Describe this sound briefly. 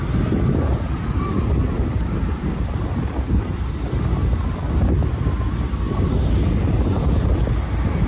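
A passenger boat under way: a steady engine drone and the rushing of its wake along the hull, with wind buffeting the microphone in uneven gusts. A thin steady whine runs underneath.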